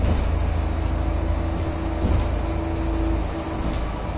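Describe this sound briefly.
Van Hool AG280 articulated bus heard from inside its trailer section on the move.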